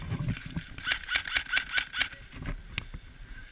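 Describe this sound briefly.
Airsoft guns firing: scattered single shots.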